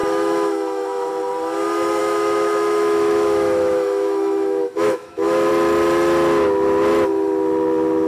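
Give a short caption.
Crosby three-chime steam whistle on a small steam locomotive sounding a steady three-note chord with steam hiss.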